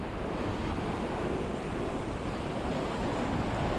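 Sea surf washing against a rocky shore, with wind buffeting the microphone: a steady rushing noise.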